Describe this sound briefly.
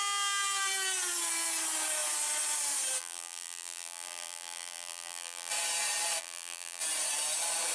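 A high-speed power tool cuts the snorkel hole through the steel front fender: a steady high whine with a hiss of cutting, sagging in pitch as it bites.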